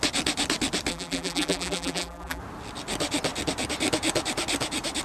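Saw-toothed edge of a high-carbon-steel Beaver Bushcraft Tinder Teaser striker sawing a stick of fatwood, in quick, even back-and-forth rasping strokes of about six or seven a second. There is a brief pause a little over one and a half seconds in, then the sawing resumes.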